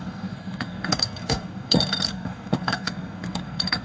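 Light clinks and clicks of small hard makeup tools and containers knocking together as they are rummaged through while searching for a brush, in an irregular series with the loudest clink about two seconds in.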